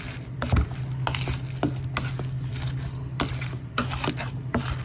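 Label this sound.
mixing bowl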